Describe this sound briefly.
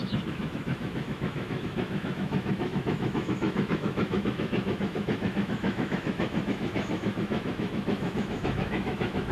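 Steam locomotives hauling trains of carriages: a steady stream of exhaust beats with the clatter of wheels on the rails.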